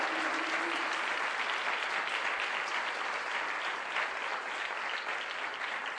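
Audience applauding steadily, gradually getting quieter toward the end.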